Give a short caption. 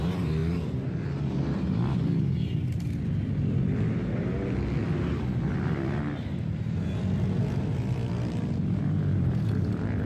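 Several pit bike engines racing, revving hard and dropping back over and over with overlapping rising and falling pitches, loud and echoing inside an arena hall.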